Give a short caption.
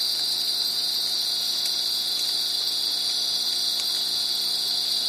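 Crickets calling in a steady, unbroken high-pitched chorus.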